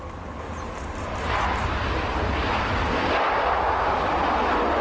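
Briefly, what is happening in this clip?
Boeing 787-8 Dreamliner's GEnx turbofan engines roaring on the landing rollout.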